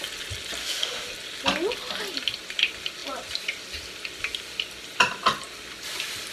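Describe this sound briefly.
Sausages sizzling and frying in a pan, with a few sharp knocks and clatters of utensils.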